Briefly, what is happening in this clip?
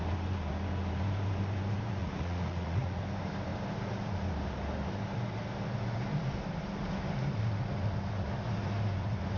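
1977 Gleaner M2 combine running while harvesting soybeans: a steady engine drone mixed with the noise of its header and threshing machinery.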